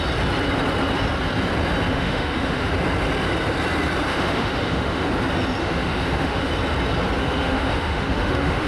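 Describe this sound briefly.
A train's cars rolling past, their wheels squealing on the rails in several steady high tones over a loud continuous rumble.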